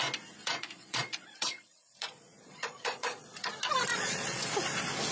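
Wrench clicking and clinking against nuts and bolts on a steel truck chassis frame rail, in sharp irregular metallic ticks about two a second. From about four seconds in, a steady outdoor background noise comes up under the ticks.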